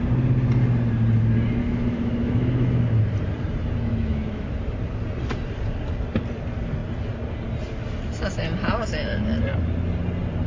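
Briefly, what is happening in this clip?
Car engine and road noise heard from inside the cabin while driving slowly, a low steady rumble with the engine hum rising and falling several times as the car speeds up and slows.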